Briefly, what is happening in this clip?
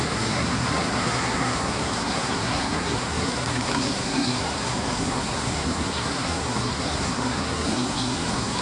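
A steady low machine hum that holds an even pitch without change, with a few faint ticks over it.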